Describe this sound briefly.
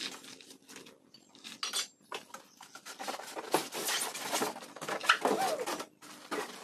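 Parts and packing being lifted out of a Makita LB1200F band saw's box.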